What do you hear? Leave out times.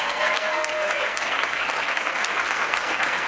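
A roomful of banquet guests applauding steadily.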